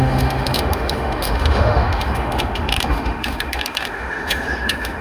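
Hollow plastic casing of a cut-down grill lighter clicking and rattling in the hands as its two halves are fitted back together, with a run of sharp clicks from about halfway through.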